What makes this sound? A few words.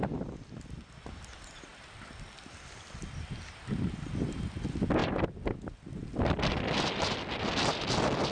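horse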